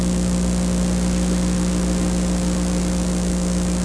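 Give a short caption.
Steady electrical hum with a few higher overtones over a layer of hiss: mains hum and tape noise on an old videotape's audio track.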